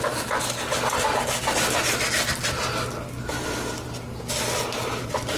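Knife blade scraping and slicing a mangrove snapper fillet free of its skin against a plastic cutting board, in irregular short strokes with a brief lull past the middle.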